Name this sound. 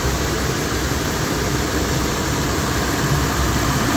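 car engine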